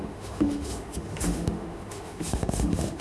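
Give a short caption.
Scattered clicks, taps and scrapes as hands handle a table fan's hub and its cardboard blades, over a faint steady low hum.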